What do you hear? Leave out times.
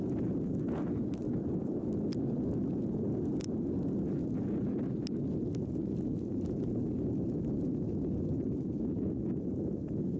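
Bicycle tyres rolling over snow: a loud, continuous low rolling noise with scattered clicks and rattles from the bike.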